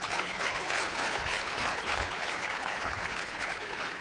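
Audience applauding, faint and rather distant, swelling and then thinning out toward the end.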